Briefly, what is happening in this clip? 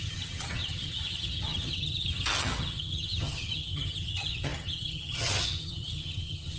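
A brood of baby chicks peeping steadily and faintly, over a low steady hum. A few knocks sound through it.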